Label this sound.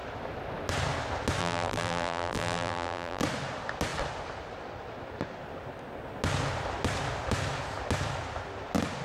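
fireworks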